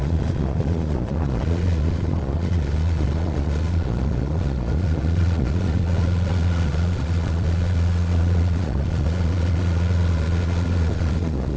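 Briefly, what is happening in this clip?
Honda CB500X's parallel-twin engine running steadily under way, with wind rushing over the microphone.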